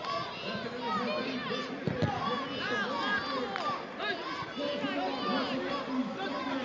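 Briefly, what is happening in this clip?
Many high children's voices shouting and calling over one another.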